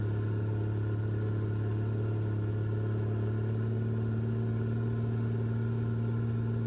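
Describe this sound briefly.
Cat 627 scraper's diesel engine running steadily while hauling dirt, heard from the operator's cab.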